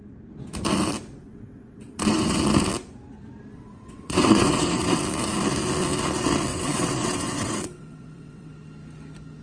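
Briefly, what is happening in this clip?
Arc welding on a truck frame: two short bursts of crackling.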